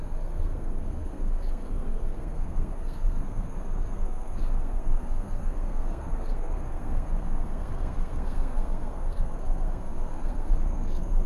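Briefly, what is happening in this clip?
Crickets trilling steadily, with faint regular ticks, over a constant low rumbling noise.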